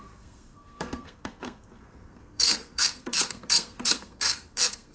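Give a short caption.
Small hand ratchet with an extension and Torx T27 bit, its pawl clicking as it backs out three windshield bolts.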